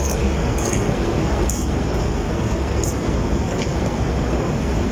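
Steady low rumble of restaurant room noise, with a few faint light clicks of cutlery against dishes.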